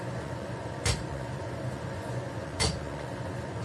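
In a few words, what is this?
cutting board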